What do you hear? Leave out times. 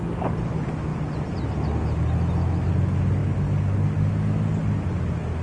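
A steady low motor drone over an even hiss.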